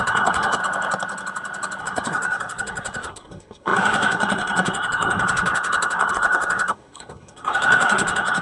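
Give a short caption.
Brother domestic sewing machine stitching a side seam through canvas fabric, running in four spells separated by short pauses.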